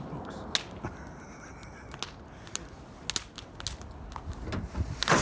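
Footsteps and handling of logs on a ground of dry fallen leaves, with scattered small clicks and knocks of wood. A louder rustling scrape comes about five seconds in.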